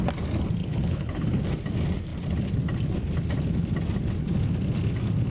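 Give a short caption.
Road noise inside a moving car: a steady low rumble of engine and tyres, with scattered small clicks and ticks from the road surface.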